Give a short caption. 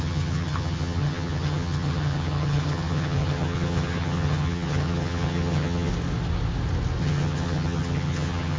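Steady low rumble inside a car's cabin as it creeps along in slow freeway traffic in the rain.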